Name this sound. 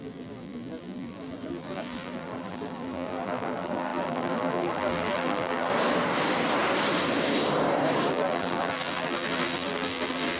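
turboprop aircraft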